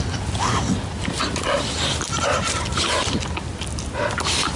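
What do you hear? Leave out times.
Two puppies play-wrestling on grass: quiet scuffling and pawing with small brief growls and yips.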